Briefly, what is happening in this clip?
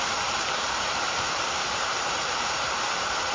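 Wild greens cooking in olive oil in a pot, giving a steady soft sizzle and hiss of steam.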